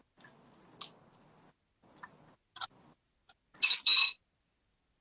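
Light clicks and clinks of tableware, then two louder, sharper clinks in quick succession about four seconds in.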